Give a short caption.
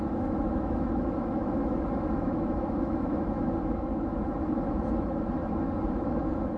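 Steady cabin drone of a Boeing 767 in flight, heard inside the cabin: jet engine and airflow noise with faint steady engine tones running through it.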